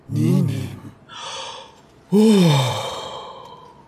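A man sighing. A short voiced sound comes first, then a breath in, then the loudest part about halfway through: a long breathy sigh that rises briefly, falls in pitch and trails off.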